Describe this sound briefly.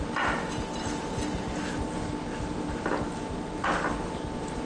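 Chicken tenderloins being pressed into breadcrumbs in a glass dish by hand: scattered light taps and knocks against the glass.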